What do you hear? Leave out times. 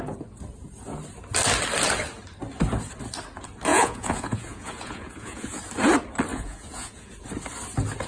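Metal zippers on sling bags being pulled along in short separate strokes, mixed with rubbing and scraping as the bags are handled.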